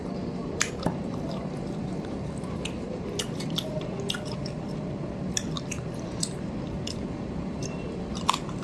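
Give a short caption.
Close-miked chewing and biting as chicken on the bone and rice are eaten by hand, with many short wet mouth clicks and smacks scattered throughout.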